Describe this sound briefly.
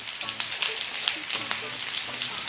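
Beef large intestine (daechang) and pork belly sizzling on an electric griddle plate, a steady crackling hiss of frying fat.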